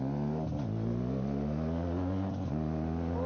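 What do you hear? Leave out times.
Benelli TNT 300 parallel-twin engine through an SC Project aftermarket exhaust, pulling hard as the bike accelerates. The pitch climbs and falls back several times as it shifts up through the gears.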